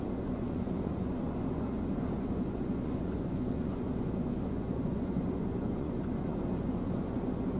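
Steady low rumble of a passing coastal container ship's engine, unchanging throughout.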